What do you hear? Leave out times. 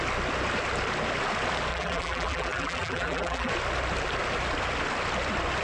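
Shallow river running over a rocky riffle: a steady hiss of flowing water that never changes.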